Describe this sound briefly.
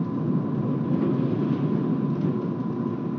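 Running noise inside a JR Kyushu 787 series limited express car under way: a steady rumble from the wheels and running gear, with a thin steady high tone throughout.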